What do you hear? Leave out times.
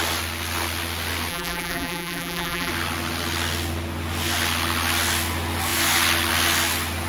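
Pressure washer jet spraying onto roller-shutter slats and wet concrete, a steady hiss that swells and fades several times over a steady low hum.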